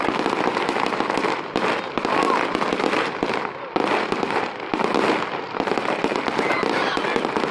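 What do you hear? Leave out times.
A fast barrage of aerial fireworks: many shell bursts overlap into a continuous run of bangs and crackles with no pause.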